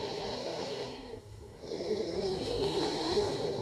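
A woman breathing slowly and deeply: one breath of about a second, a short pause, then a longer breath of about two seconds.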